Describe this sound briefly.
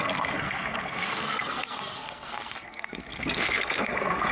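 Scuba diver breathing through a regulator underwater: a hiss of inhaling.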